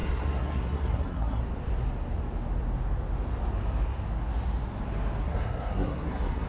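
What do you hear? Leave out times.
Steady road-traffic rumble of passing vehicles.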